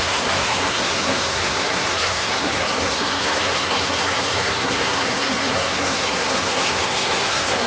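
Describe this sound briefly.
Gold mining trommel running: a steady engine drone under the continuous rattle of gravel and rock tumbling inside the turning perforated steel drum and its gear drive.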